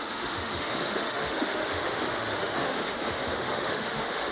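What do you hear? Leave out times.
Stream water rushing steadily over rock, spilling down a small cascade.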